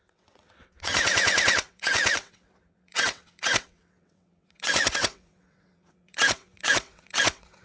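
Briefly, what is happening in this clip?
Gel blaster firing on full auto in about a dozen short bursts of rapid shots.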